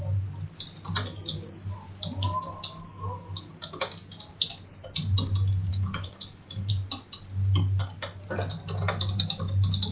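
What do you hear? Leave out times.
Typing on a computer keyboard: irregular runs of key clicks with short pauses between them, over a faint low hum.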